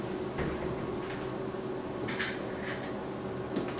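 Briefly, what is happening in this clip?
Steel surgical instruments clinking now and then.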